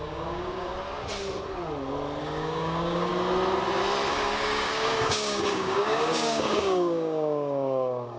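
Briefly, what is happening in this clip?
Suzuki Cappuccino's turbocharged 657 cc inline three-cylinder, built with a bigger turbo, revving up hard under acceleration, heard from inside the cabin.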